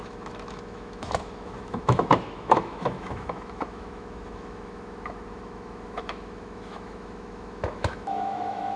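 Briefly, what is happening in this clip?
Hand work on a car's tail-light fitting with a screwdriver.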